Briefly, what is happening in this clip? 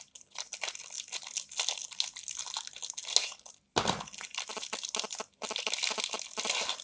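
A clear plastic packaging bag holding the headphones' accessory cables being handled and crinkled.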